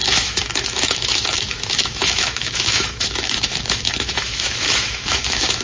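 Plastic strip of sealed diamond-painting drill packets crinkling as it is handled, with many irregular small crackles.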